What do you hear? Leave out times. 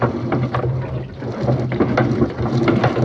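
Gill net being hauled in by hand over a boat's side: a quick, irregular rattle and clicking of mesh, plastic floats and mullet caught in the net, over a steady low hum.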